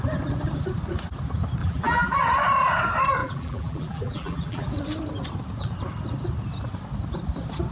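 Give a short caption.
Chickens.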